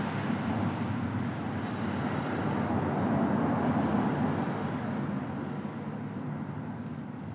Sounds of traffic under a railroad bridge in Ridgewood, Queens.
United States, March 2022